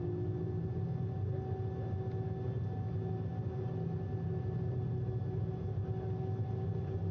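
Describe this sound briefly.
Airliner's jet engines at low thrust during taxi, heard inside the cabin: a steady low rumble under a steady high whine and several tones that drift slowly in pitch.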